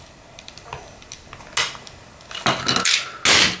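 Small clicks, then a sharp knock and a burst of hard clattering: the plastic grip plates of a Marui Glock 18C airsoft electric pistol being worked loose and handled, and tools and parts knocking against the bench.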